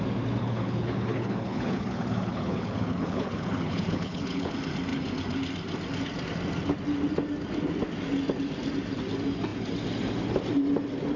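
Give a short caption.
Class 42 Warship diesel-hydraulic locomotive D832, with twin Maybach diesel engines, pulling away with a passenger train under power.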